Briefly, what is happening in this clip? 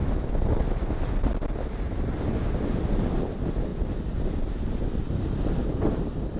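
Rough storm surf breaking and washing up a beach, driven by gale-force winds, with strong wind buffeting the microphone in a loud, steady, low rumble.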